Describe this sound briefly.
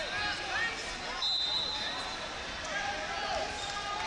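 Short, shrill blasts of referees' whistles from the surrounding wrestling mats, about eight of them spread through the stretch. Under them runs a steady din of spectators' chatter and shouted calls.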